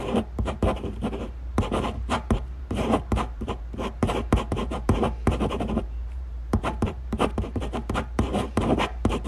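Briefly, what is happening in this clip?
Pen writing on paper in quick, irregular scratching strokes.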